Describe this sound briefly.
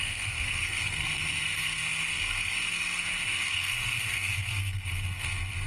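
Honda Civic being driven hard on a race track, its engine running under a steady loud rush of wind and road noise.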